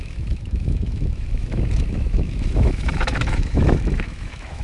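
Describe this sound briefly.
Downhill mountain bike ridden fast over a loose gravel trail: tyres rumbling over stones.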